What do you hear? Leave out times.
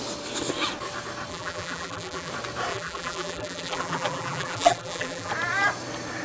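Boxer mother panting after giving birth, with short wet licking clicks as she cleans her newborn puppy.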